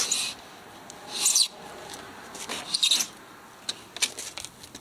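Sheet-metal housing of an RV water heater scraping against the edges of its wall opening as it is pulled out, in three short rasping scrapes followed by a few light clicks.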